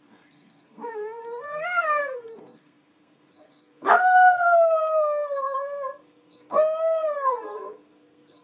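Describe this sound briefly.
A small white dog howling along to a beeping alarm clock.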